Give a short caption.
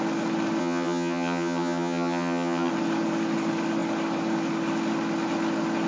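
Steady hum of aquarium equipment: one constant tone over an even hiss of moving water, unchanging throughout.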